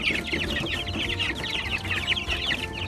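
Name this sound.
chicks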